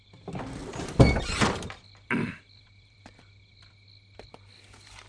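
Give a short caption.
Crickets chirping steadily in the background.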